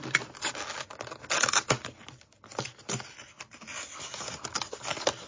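Hands opening a small cardboard model-train box: irregular clicks, taps and rustling scrapes of the cardboard and its flaps, with one louder scrape just under one and a half seconds in.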